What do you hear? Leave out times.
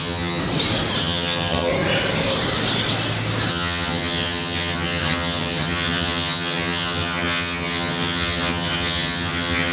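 A cage of blue-faced parrotfinches chirping constantly, a dense overlapping chatter of short high calls that never lets up.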